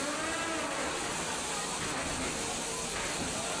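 Steady hissing noise of a robot combat arena during a fight, with faint tones underneath that rise and fall.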